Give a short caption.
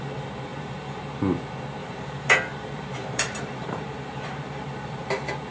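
Light metallic clicks and taps from a bent brass rod being handled and fitted against a copper model boat's hull. There are about eight.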